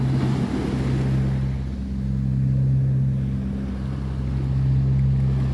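Small sea waves washing in over sand and breaking around boulders in a steady surf hiss. A steady low hum runs underneath.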